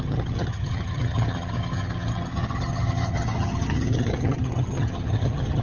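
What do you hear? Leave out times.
Competition-eliminator drag cars' engines running loudly at low speed as the cars drive past one after another, a deep, steady rumble.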